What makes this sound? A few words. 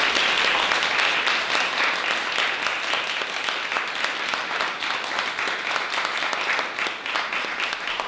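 applause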